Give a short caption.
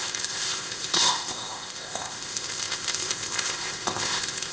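Spaghetti and vegetables sizzling in a pot while being stirred and tossed with a slotted metal spatula.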